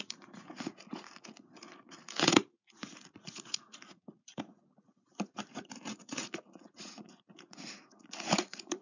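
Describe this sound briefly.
Scissors cutting along brown packing tape on a cardboard box, with tape tearing and crinkling and the box knocking as it is handled.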